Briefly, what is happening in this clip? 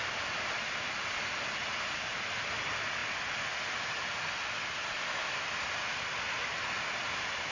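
Waterfall: a steady, unbroken rush of falling water.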